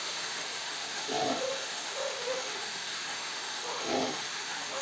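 Flour-coated chicken pieces deep-frying in hot oil: a steady sizzling hiss.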